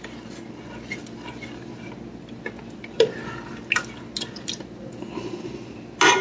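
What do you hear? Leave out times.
A metal ladle stirring thick creamy soup in a metal pot: scattered scrapes and clinks.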